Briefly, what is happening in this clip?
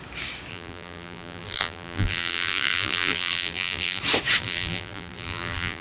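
Soft handling of paper on a card.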